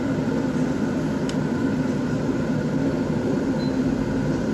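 Kettle heating on the stovetop: a steady noise of water coming up to the boil, with a constant low hum underneath.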